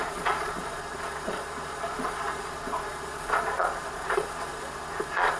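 Steady background hiss with a few short knocks and clicks scattered through, the loudest a little after the start and about three and a half and five seconds in.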